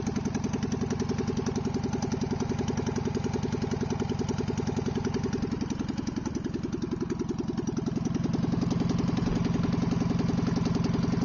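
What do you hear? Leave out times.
NSU Prinz 598cc air-cooled two-cylinder engine running, on its first run after sitting locked up for a long time.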